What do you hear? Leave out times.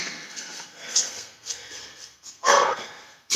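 A man's sharp, forceful exhalations, one short burst with each punch, coming in quick runs of two or three with pauses between, as he throws karate punch combinations.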